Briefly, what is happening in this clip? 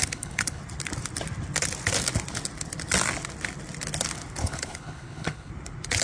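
Rubber boots crunching through dry fallen leaves and wading into shallow water.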